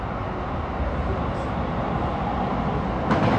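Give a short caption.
A one-car Muni Metro light rail train running through an underground station.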